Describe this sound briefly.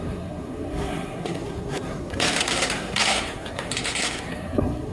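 A few sharp knocks and a short rattling clatter from gym equipment being handled around a barbell bench press.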